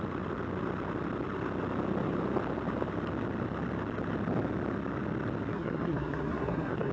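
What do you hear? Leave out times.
de Havilland Tiger Moth's Gipsy Major four-cylinder inline engine running steadily just after a hand-swung start, heard with its propeller from the open cockpit.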